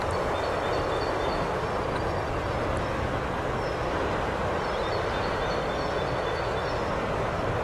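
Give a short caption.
Steady outdoor background hiss with songbirds singing.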